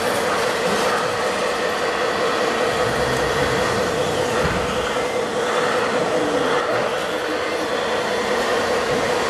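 Radio-controlled hydraulic excavator's pump running with a steady whine as the machine digs and swings its boom to load sand into a tipper truck.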